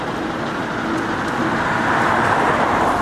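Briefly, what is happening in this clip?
Passing road traffic.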